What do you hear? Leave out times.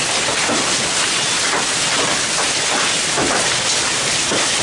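Heavy summer storm rain pouring down as a dense, steady hiss.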